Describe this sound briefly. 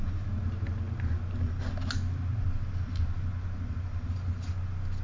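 Two compact cameras being handled, with scattered sharp clicks and taps as their battery doors are opened and the batteries taken out. A steady low hum runs underneath.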